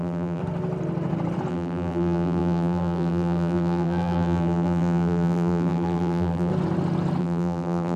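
Small boat's outboard motor running steadily at low trolling speed, with water rushing along the hull; it gets a little louder about one and a half seconds in.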